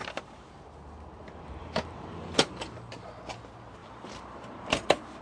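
Handling of an electric car's charging lead and plug: a series of sharp plastic clicks and knocks, with two close together a little after four and a half seconds in.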